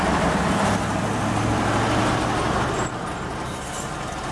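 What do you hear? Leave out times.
Diesel semi-trucks pulling belly-dump gravel trailers running and driving past at low speed.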